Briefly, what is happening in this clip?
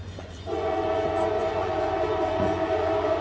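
Diesel locomotive air horn blowing one long multi-tone chord from the approaching CSX special train.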